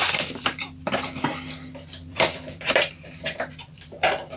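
A toy's cardboard box being picked up and handled: scattered taps, knocks and rustles of the packaging, sharpest about two and a half and three seconds in, over a faint steady hum.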